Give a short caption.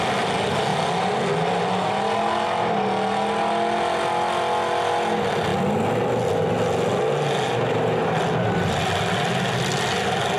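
Several demolition derby cars' engines revving at once, their pitches climbing and falling as the drivers accelerate, back up and ram one another.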